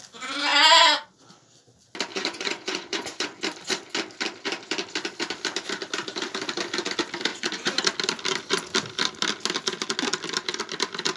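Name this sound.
lambs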